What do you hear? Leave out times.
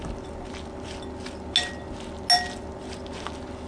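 Kitchen handling sounds while preparing food: a short rustle.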